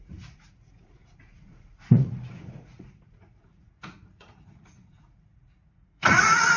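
A single thump about two seconds in and a click near four seconds, then about six seconds in the Austin A-series engine's starter motor starts cranking it loudly and steadily, with a wavering whine, and the engine does not fire: no spark at the plug being tested.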